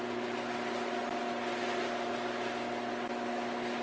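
Garage door opener motor running steadily with a constant hum as it lifts a sectional garage door up its tracks. The door rises smoothly, a sign that the newly replaced Wayne Dalton TorqueMaster spring is balancing it properly.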